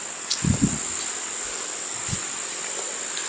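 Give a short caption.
Steady high-pitched drone of insects in the grass.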